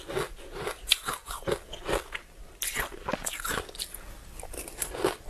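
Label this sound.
ice chewing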